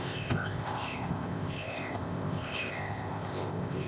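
Cats meowing: a string of short, high meows, several in quick succession, over a steady low hum.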